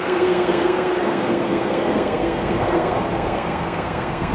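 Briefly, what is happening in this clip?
Electric train passing close by: rumble of wheels on the rails with a steady motor whine.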